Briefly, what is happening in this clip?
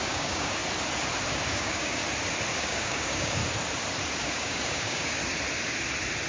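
Steady rushing of water pouring over a concrete weir spillway and tumbling down the rocky channel below.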